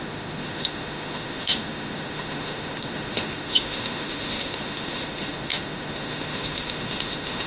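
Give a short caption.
Shakespeare Wonderspin 2661 spincast reel being handled and worked: three sharp mechanical clicks.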